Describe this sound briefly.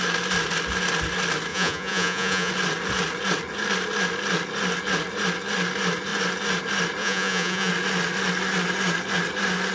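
Panasonic countertop blender running at a steady speed with a steady motor hum, grinding soaked dried chillies into a paste.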